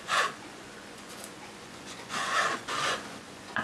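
Kitchen knife slicing through thin rolled dough onto a wooden chopping board: three short scraping strokes, the first about half a second in and two more later, with a sharp tap of the blade near the end.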